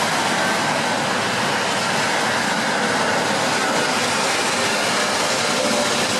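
Steady rain falling, an even hiss with no single drops or other events standing out.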